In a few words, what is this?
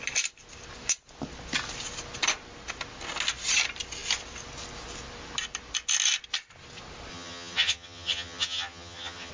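kayak frame parts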